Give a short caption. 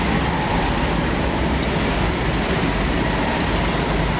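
Several go-karts racing together around an indoor track, giving a steady, unbroken drone of machinery.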